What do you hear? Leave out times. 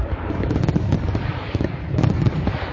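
Fireworks display: a dense, continuous barrage of aerial shell bursts, many sharp bangs in quick succession over a constant low rumble.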